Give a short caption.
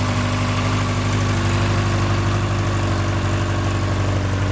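Honda CB1100's air-cooled inline-four idling steadily through an aftermarket Moriwaki muffler.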